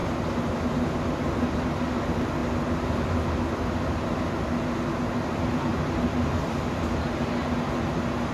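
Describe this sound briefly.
Montreal Metro rubber-tyred train running at speed through a tunnel, heard from inside the car: a steady rumble with a constant low hum.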